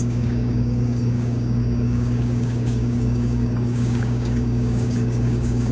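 A steady low electrical hum, with faint rustling and small ticks of a terry towel being rubbed over a newborn puppy.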